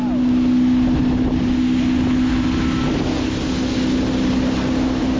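Boat's outboard motor running at a steady speed, a constant low hum over wind hiss on the microphone.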